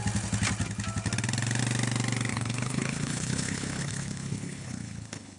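Four-wheeler ATV engine running with a pulsing beat and a few sharp clacks, then pulling away about a second in and fading steadily as it drives off.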